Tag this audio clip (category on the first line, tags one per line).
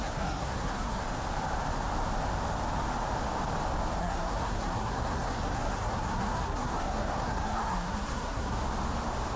Soundscapes > Nature
alice-holt-forest
data-to-sound
nature
phenological-recording
raspberry-pi
sound-installation